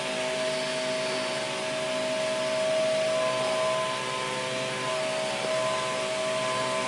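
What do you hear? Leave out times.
Machinery running with a steady hum and a whine over a hiss.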